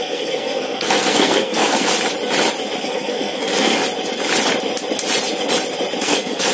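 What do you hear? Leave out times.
Homemade electric corn sheller, a spinning disc driven by a repurposed ceiling-fan motor, stripping kernels off dried cobs held against it. The motor's steady hum runs under a continuous rattle of kernels being knocked off and pattering down, with frequent irregular sharp clicks.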